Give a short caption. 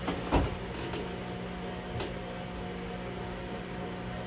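Steady electrical hum, with a few light clicks and knocks.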